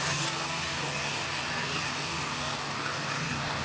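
Ferris 72-inch zero-turn mower's 33 hp Caterpillar diesel engine running steadily while its three sets of blades cut tall, dry, tough grass. The sound dips a little about half a second in as the mower draws away.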